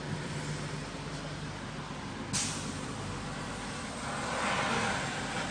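Street traffic with a sudden sharp hiss of released air about two seconds in, typical of a heavy vehicle's air brakes, then a rising rush of noise near the end.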